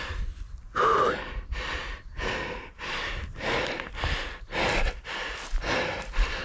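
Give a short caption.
An orienteer breathing hard and running, close to a head-mounted microphone.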